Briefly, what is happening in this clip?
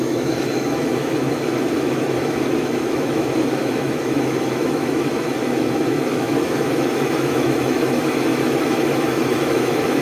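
Hand-held gas torch burning steadily with a continuous rushing noise, heating a steel rear-drive part so it expands for shrink-fitting onto an ice-chilled shaft.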